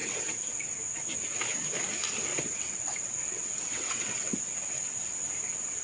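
Steady high-pitched insect drone from the swamp forest, with scattered faint ticks and rustles.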